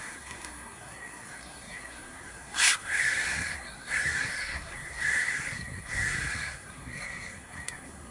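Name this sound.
crow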